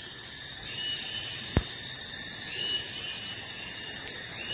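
Insects droning in a steady high-pitched whine, with short chirps recurring every second or so and a single sharp click about two seconds in.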